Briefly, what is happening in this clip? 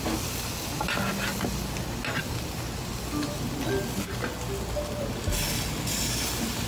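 Vegetables sizzling on a hot charcoal grill as zucchini and tomato halves are laid on the grate with metal tongs. The sizzle swells in spurts as pieces go down, and about four sharp clicks of the tongs on the grate and tray are heard.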